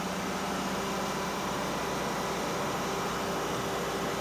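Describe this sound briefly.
Detroit Diesel engine of a 300 kW diesel generator set running steadily: a loud, even engine drone with a constant hum that stays at one speed.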